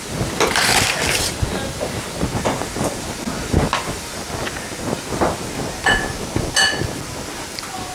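Hands spreading and rubbing flour over a wooden tabletop: scattered pats, knocks and brushing, with two short ringing clinks near the end.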